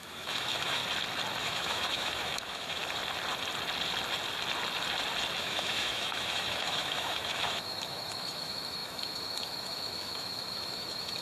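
Sugar syrup with almonds boiling hard in a pan, a steady bubbling and sizzling with scattered small pops. The water is nearly boiled off and the syrup is thickening towards the foaming, caramelising stage of candied almonds.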